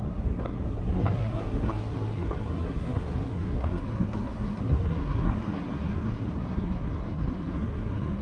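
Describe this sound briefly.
Wind rumbling and buffeting on a body-worn camera microphone.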